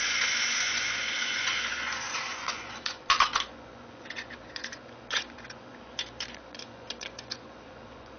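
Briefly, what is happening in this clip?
Battery-powered Plarail toy trains running on plastic track.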